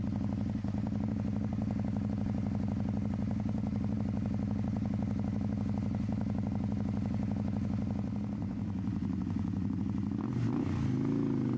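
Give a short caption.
2008 Can-Am Spyder Roadster's Rotax V-twin idling steadily through an MBRP carbon-fiber slip-on exhaust.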